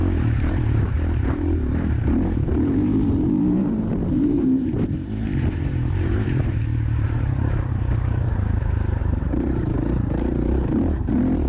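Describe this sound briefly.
Dirt bike engine running under load, revving up and down with the throttle and dropping off briefly a few times, with knocks and rattles from the bike over rough ground.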